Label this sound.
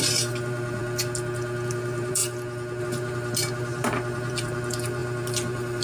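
eating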